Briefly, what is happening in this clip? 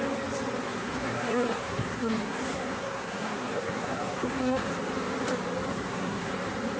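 Honey bee colony humming steadily in an open hive box during a frame inspection. A few single bees buzz louder now and then.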